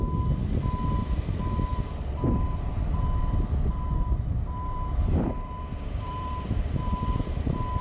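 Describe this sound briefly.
Motion alarm on a JLG 150HAX boom lift beeping steadily at evenly spaced intervals while the boom is operated, over a low rumble.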